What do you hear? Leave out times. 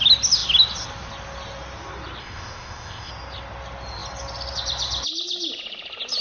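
Small songbirds chirping and trilling in quick high bursts.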